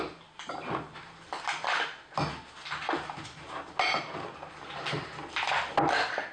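Metal spoon stirring thick slime in a glass bowl: irregular scraping and clinking strokes, with two sharper clinks about four and six seconds in.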